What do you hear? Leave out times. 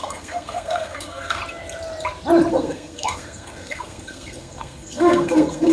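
Small shallow stream trickling over pebbles, faint, with scattered drips and short gurgles.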